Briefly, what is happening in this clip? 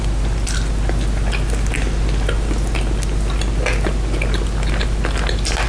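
A person chewing and crunching food with bites, quiet.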